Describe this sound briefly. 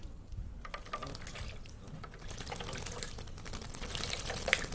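Common myna bathing in a shallow steel plate of water, splashing with its wings.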